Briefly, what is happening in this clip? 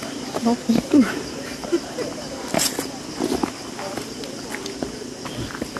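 Footsteps on a stone forest trail: scattered light steps and scuffs, each a short click or knock.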